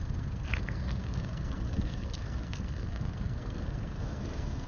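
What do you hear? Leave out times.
Steady low rumble of outdoor background noise, with a few faint short high chirps or clicks.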